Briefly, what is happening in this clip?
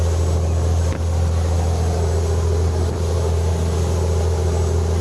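Small ferry boat's engine running steadily at cruising speed, a constant low drone, over a hiss of wind and rushing water.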